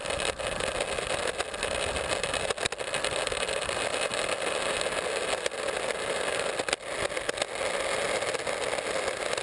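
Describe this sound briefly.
Longboard wheels rolling fast down an asphalt street: a loud, steady rolling noise that holds unchanged throughout.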